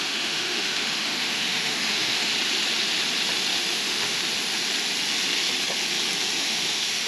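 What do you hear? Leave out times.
Fried rice sizzling in a hot nonstick skillet on a two-burner camp stove.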